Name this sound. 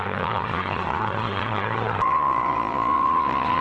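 propeller aircraft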